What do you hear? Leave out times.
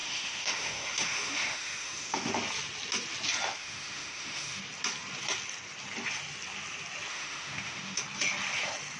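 Masala-coated potato slices sizzling in oil in a metal kadai, with a metal spatula scraping and clinking against the pan as they are stirred and turned.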